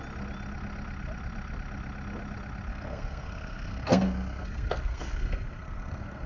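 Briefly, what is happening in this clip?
Ford 575E backhoe's diesel engine running steadily while the backhoe arm and bucket are worked.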